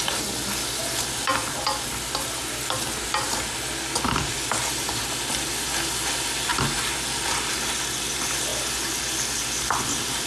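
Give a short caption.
Strips of beef and sliced carrots sizzling in a stainless steel pot while a wooden spoon stirs them, with a scatter of sharp knocks as the spoon strikes the pot.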